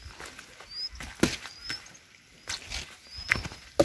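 Footsteps on a rocky trail of stone slabs and loose grit, about five uneven steps scuffing and crunching. Faint short rising chirps come now and then behind them.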